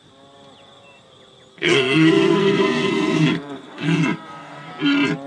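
Red deer stag roaring: one long roar about one and a half seconds in, followed by two short roars. This is a stag's rutting call.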